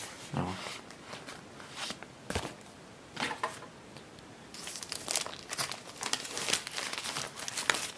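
Paper and plastic wrapping crinkling and rustling as a large folded paper poster is handled and folded: scattered crackles at first with one sharp click about two and a half seconds in, then dense, busy crinkling from about halfway on.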